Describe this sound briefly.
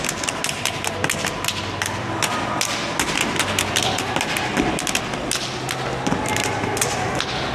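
A step team's percussive routine.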